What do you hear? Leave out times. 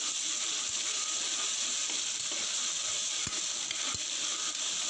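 Ginger-garlic paste sizzling loudly in hot sesame oil in a pressure cooker, starting as the paste hits the oil.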